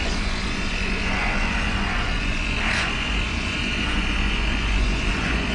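Electric dog-grooming clipper running with a steady buzz as it shaves a pug cross's fur, with a brief rougher swell about halfway through. The groomer says hair is getting caught between the blades.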